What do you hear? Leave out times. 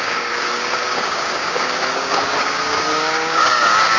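Heavy wind rush on the microphone over a Yamaha RXS100's two-stroke single-cylinder engine, whose pitch climbs again and again as the motorcycle accelerates through the gears.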